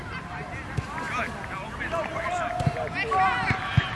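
Distant calls and shouts of several players and spectators across an outdoor soccer pitch, overlapping. There are a few short dull thumps: one about a second in and two more near the end.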